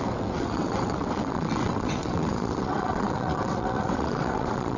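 Ginger cat purring steadily right at the microphone while being stroked, with one brief click about two seconds in.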